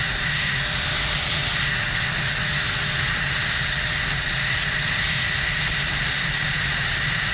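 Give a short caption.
Triumph Daytona 675's inline three-cylinder engine, breathing through an Arrow exhaust, running at a steady cruising throttle with no revving or gear changes. A steady rush of wind and road noise runs underneath it.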